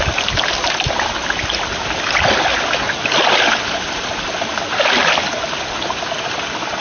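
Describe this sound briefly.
Shallow rocky stream trickling steadily, with frequent small splashes and sloshes of someone wading and working in the water.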